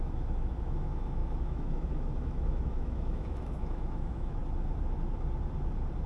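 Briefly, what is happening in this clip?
Heavy truck's engine and road noise heard from inside the cab: a steady low rumble.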